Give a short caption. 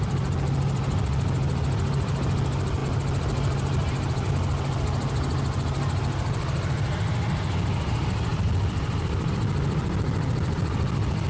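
Small helicopter in flight heard from inside the cabin: a loud, steady low drone of rotor and engine, with air rushing through the cabin.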